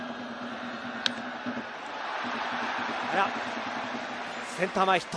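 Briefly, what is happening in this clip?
Baseball stadium crowd noise with a steady rhythmic beat.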